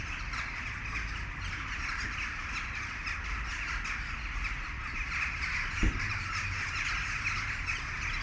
NEW BORN, Prishtinë - Prishtina Crows
The city is famous for its crows. They also gather in the city center in the early evening and determine the sound sphere.